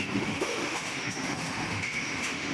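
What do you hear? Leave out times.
Automatic welded-wire-mesh machine running: a steady, dense mechanical clatter with many sharp clicks.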